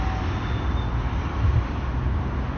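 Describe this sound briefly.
Steady low outdoor background rumble with no distinct event in it.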